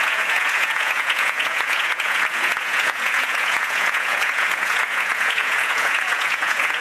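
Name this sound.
applause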